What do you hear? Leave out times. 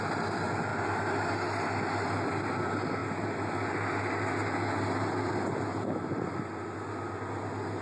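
Steady engine and gravel-road tyre noise from a slow-moving vehicle, with a low hum throughout. The level dips briefly late on.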